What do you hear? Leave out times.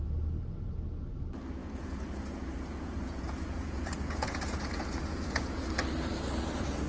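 Jeep engine running as it drives slowly over a snowy off-road trail, a steady low rumble throughout.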